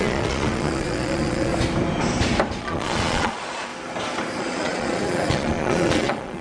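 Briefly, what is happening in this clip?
Rotary pouch filling and sealing machine running.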